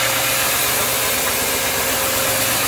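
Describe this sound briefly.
Electric CRB counter-rotating brush floor machine running steadily as its brushes scrub wax off a wet linoleum floor: a constant motor whine over a steady hiss.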